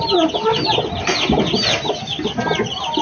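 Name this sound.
chicken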